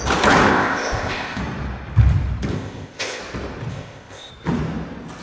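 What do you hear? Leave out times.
Squash rally.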